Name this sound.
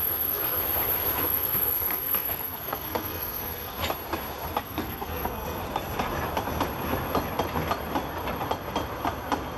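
steam train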